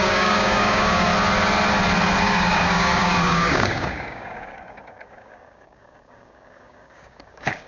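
Cheerson CX-20 quadcopter's brushless motors and propellers whining steadily at close range, then spinning down with a falling pitch about three and a half seconds in as it lands and the motors stop. A single sharp click follows near the end.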